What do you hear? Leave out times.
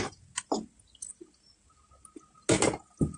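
Wooden spatula stirring chicken pieces in a wok, giving a few scattered soft knocks and scrapes against the pan.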